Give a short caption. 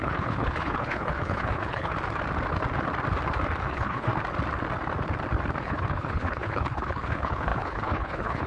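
Steady rush of wind and road noise from a BMW touring motorcycle riding at speed, with heavy wind on the microphone.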